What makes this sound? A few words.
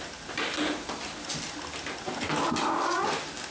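kitten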